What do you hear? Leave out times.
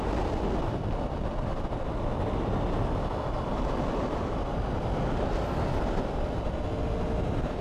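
Heavy wind rush on the microphone while riding a 2023 Yamaha R1 sport bike at highway speed. Its inline-four engine drones underneath.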